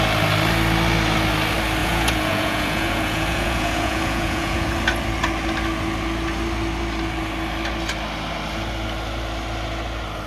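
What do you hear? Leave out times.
New Holland TT4.75 tractor's diesel engine working steadily under load while pulling a tillage implement through the soil.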